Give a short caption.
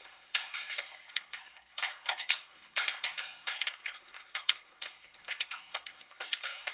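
Soundtrack of an experimental art film: a dense, irregular patter of small clicks and short ringing taps.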